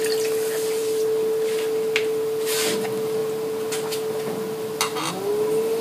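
Electric potter's wheel spinning, its motor giving a faint steady whine that dips in pitch about five seconds in and climbs back up. A few faint clicks and rubs from the clay tool.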